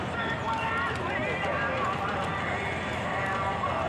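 Many voices talking at once, a crowd's chatter with no single clear speaker.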